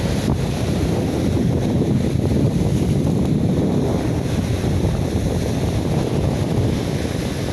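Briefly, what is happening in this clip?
Wind buffeting the microphone over the wash of sea waves on the shore.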